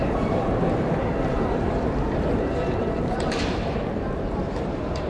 Police alarm, a motorbike, people passing by, bells ringing, and other common sounds of the square Piazza del Duomo.